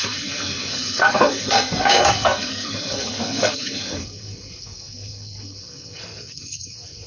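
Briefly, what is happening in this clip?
Tap water running into a kitchen sink while dishes and cutlery are washed.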